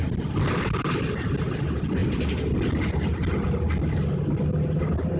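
City transit bus driving, heard from inside the passenger cabin: a steady, loud engine drone mixed with road noise.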